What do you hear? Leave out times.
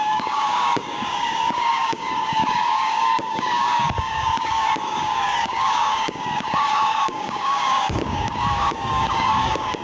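Evolution Fireworks Supersonic screeching cake firing.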